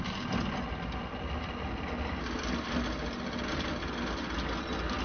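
Boat's outboard motor running steadily, then cutting off suddenly near the end.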